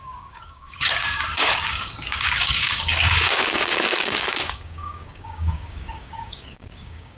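Clods of soil being dug up and broken apart by hand, a crackling crunch that starts about a second in and lasts nearly four seconds.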